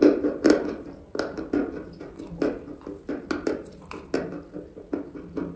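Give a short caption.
Chalk being chewed and crunched in the mouth, with many small mouth clicks, in several stretches broken by abrupt cuts.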